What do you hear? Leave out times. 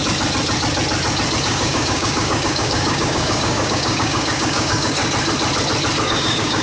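PVC profile extrusion line running, with its perforating unit punching holes in the moving profiles: a steady, fast-repeating mechanical noise.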